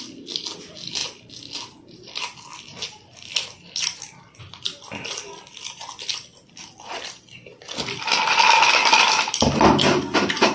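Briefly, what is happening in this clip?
A person chewing pork adobo and rice close to the microphone: small wet mouth clicks and smacks.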